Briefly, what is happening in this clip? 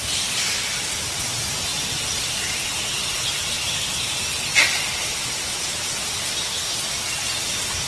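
Forest ambience: birds calling and chirping.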